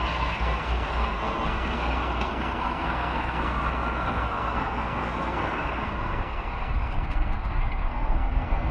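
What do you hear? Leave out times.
Diesel locomotives running past with their trains, the engine note steady under the rumble of the rolling stock.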